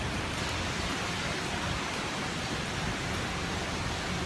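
Steady hiss of rain falling on wet pavement.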